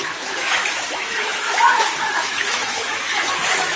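Knee-deep floodwater sloshing and splashing as someone wades through it, a continuous churning water sound with one louder moment just under two seconds in.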